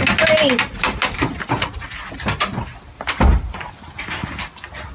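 A screen door being pushed open and pugs' claws clicking on concrete as they scramble out, a quick run of clicks over the first couple of seconds. A single loud thump comes about three and a half seconds in.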